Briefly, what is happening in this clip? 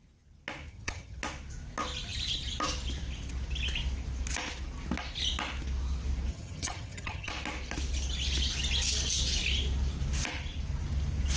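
A kitchen knife slicing a cucumber on a bamboo cutting board.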